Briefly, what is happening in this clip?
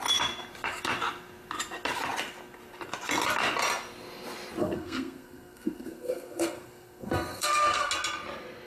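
Clinks and clatter of small carburetor parts and the carburetor body being handled into a parts-cleaner dip basket and its can.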